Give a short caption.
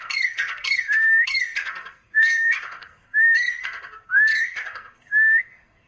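Grey francolin calling: loud, short whistled notes, each ending in an upward hook.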